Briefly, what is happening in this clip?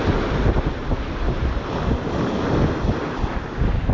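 Sea waves surging and washing against shore rocks, with wind buffeting the microphone.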